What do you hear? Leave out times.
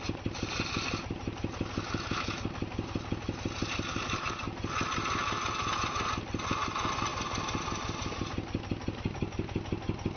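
Engine-driven wood lathe: the drive engine runs with a steady, rapid beat.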